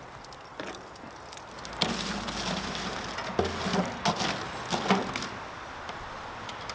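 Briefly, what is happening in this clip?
Hot lump charcoal in a grill being stirred with a metal tool.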